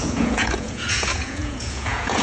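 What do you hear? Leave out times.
Sauce of sausage, pig's ears and chicken feet simmering and sizzling in a pan on the stove, with a few sharp knocks spread through.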